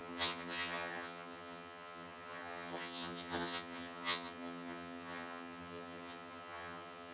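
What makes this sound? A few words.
scissors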